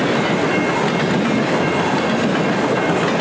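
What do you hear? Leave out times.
Steel wheels of covered hopper grain cars rolling past on the rails: a loud, steady rumble and clatter that holds without a break.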